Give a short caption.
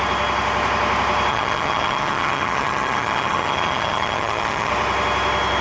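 Crane truck's engine running steadily while the crane hoists a motorbike.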